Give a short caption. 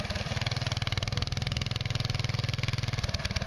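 Go-kart's Predator 420cc single-cylinder engine running as the kart drives over grass, its pitch rising and falling with the throttle.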